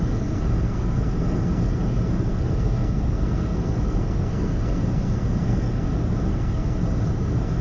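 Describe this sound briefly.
Helicopter in flight: loud, unchanging rotor and engine noise with a steady high whine running through it.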